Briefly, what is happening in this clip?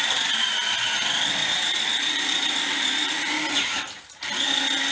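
Electric motor of a toy radio-controlled car whining as it runs, in several stretches with short stops and one long run, its pitch dipping and rising with the throttle.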